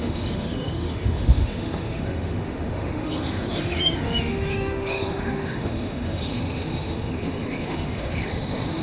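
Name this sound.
bird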